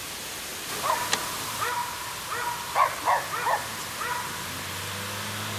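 A dog barking: a quick run of about eight barks over three or four seconds, over a steady outdoor hiss. A low steady hum follows for a second or so near the end.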